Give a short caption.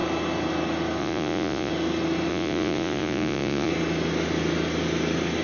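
John Deere 1025R compact tractor's three-cylinder diesel engine running at a steady throttle while the tractor drives across a lawn.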